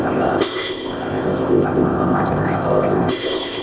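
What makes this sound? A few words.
vehicle horn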